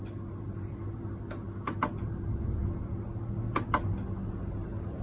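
Light clicks of a Dynacord mixer's push-button PARAMETER knob and menu buttons being pressed: several single clicks, including two quick pairs about one and a half and three and a half seconds in. A steady low hum runs underneath.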